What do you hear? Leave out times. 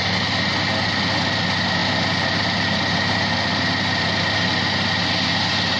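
Walk-behind concrete cutter running steadily, its engine humming while the blade cuts wet concrete with a hiss.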